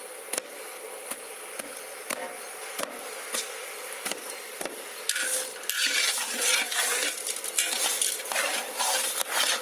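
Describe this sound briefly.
Metal ladle scraping and clattering against a large aluminium cooking pot as chopped vegetables and spices are stirred and tossed.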